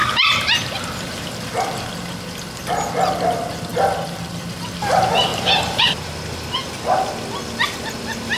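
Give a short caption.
Month-old Šarplaninac puppies yipping in quick runs of short calls.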